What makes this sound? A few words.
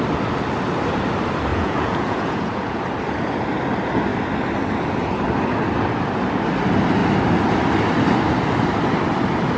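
surf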